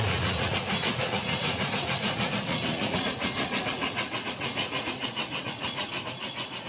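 Toy freight train running along toy track, a rhythmic clicking of about four to five a second over a hiss, fading steadily as the train moves away.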